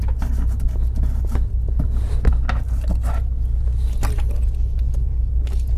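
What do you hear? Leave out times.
Double-sided adhesive tape being handled and pressed onto a laptop's plastic display back cover by gloved hands: scattered small taps, scrapes and tape crackle at irregular moments, over a steady low hum.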